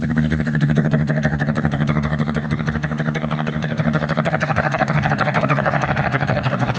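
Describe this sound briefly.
A mimicry artist's voice into a handheld microphone: a couple of short vocal bursts.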